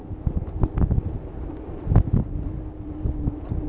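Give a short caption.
Wind buffeting the microphone and the rumble of a bicycle's knobby tyre rolling on asphalt, broken by short knocks and rattles from bumps in the road.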